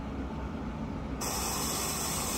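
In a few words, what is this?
hiss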